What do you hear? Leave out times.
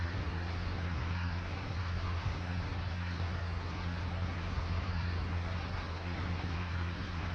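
Cessna 140A's single piston engine and propeller running steadily, with loud rushing wind over a microphone on the left wing. The engine drone stays level throughout, with no change in power.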